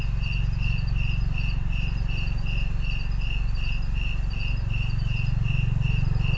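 A cricket chirping steadily, about three even chirps a second, over a low rumble from a passing helicopter that grows louder toward the end.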